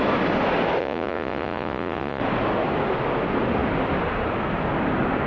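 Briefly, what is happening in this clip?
Jet engines of a Boeing 737-700, its CFM56-7B turbofans, as the airliner rolls along the runway: a loud, steady rushing close by that gradually fades and grows duller as the aircraft moves away.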